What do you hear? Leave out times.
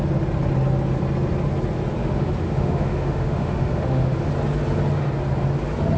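GAZ-66 truck's engine running under load as it drives off-road, heard from inside the cab, with the engine note shifting a little in pitch.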